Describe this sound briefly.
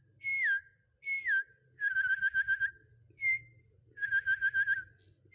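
Clear whistling.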